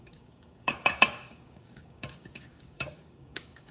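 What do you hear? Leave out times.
Spatula scraping and knocking ground paste out of a plastic food processor bowl into a steel pot: sharp knocks in small clusters.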